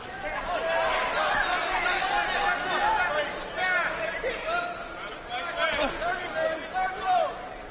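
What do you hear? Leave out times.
Arena crowd shouting and calling out during a boxing round, many voices at once, with a few sharp smacks of gloves landing.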